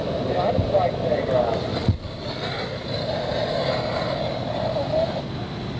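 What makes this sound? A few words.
balloon burner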